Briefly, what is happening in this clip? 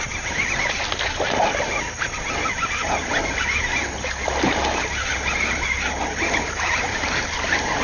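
A hooked largemouth bass being fought and reeled in on a baitcasting rod: reel cranking and the fish splashing in moss-covered, weedy pond water, with many small irregular splashes and knocks.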